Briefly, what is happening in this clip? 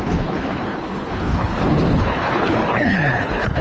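Steady wind and surf noise, broken by knocks, rubbing and clicks from a handheld action camera being moved about.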